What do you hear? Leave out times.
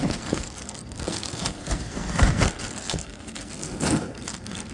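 Thin clear plastic cover film on a diamond painting canvas crinkling and rustling in irregular bursts as hands unroll it and smooth it flat.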